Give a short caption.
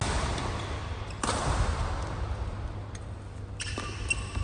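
Badminton rally: rackets striking the shuttlecock again and again, court shoes squeaking on the court mat, and footsteps, with the echo of a large hall. A steady low rumble lies underneath.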